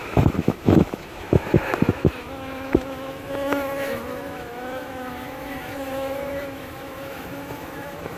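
Honeybees buzzing at the hive entrance, a steady hum that sets in about two and a half seconds in. Before it comes a quick run of sharp clicks and knocks.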